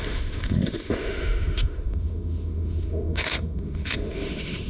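A few short, sharp clicks, the loudest a little over three seconds in, over a steady low outdoor rumble.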